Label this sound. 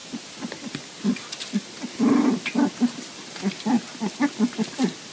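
puppy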